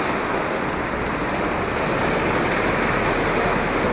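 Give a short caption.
Swollen, muddy floodwater of a river rushing past in a steady, unbroken rush.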